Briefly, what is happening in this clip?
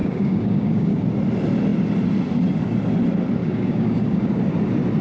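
A long freight train of covered bogie wagons running past at speed.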